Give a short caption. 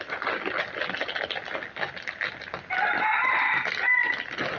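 Packaging being handled, rustling and crinkling in irregular bursts.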